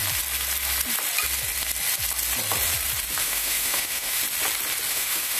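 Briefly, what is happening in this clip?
Two whole spiced fish sizzling in oil in a double-sided non-stick grill pan: a steady frying hiss with a few short crackles.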